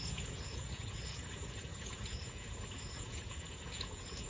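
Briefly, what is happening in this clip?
Riverbank ambience: a steady high-pitched insect drone over a low rumble.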